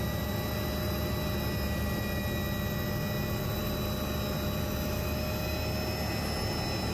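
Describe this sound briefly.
Helicopter engine and rotor running steadily, heard from inside the cabin.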